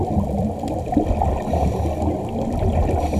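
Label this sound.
scuba bubbles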